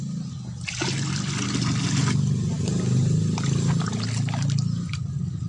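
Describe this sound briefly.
Watery fertilizer mixture sloshing and splashing in a plastic tub as it is stirred and scooped by hand, in repeated bursts of splashing and pouring.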